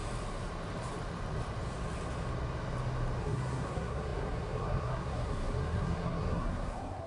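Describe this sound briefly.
MG Astor SUV driving at speed on a race track: a steady engine drone mixed with road and tyre noise.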